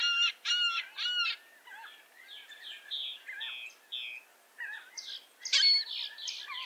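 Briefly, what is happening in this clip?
Laughing gulls calling.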